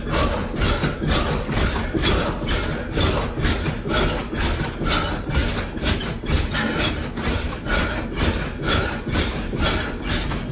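Cellerciser mini-trampoline taking repeated landings from a person bouncing and twisting on it: an even rhythm of soft thuds and mat-and-spring creaks, about two a second.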